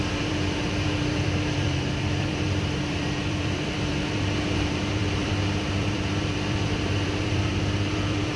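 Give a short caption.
Volvo B7TL double-decker bus running under way, its seven-litre six-cylinder diesel and driveline heard from inside the top deck. A steady whine.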